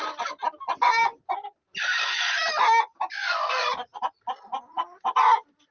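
A flock of domestic chickens clucking in short, sharp calls, with two longer, louder calls about two and three and a half seconds in.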